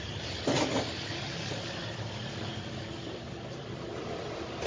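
Steady hum of passing road traffic, with two short knocks, one about a second in and one near the end.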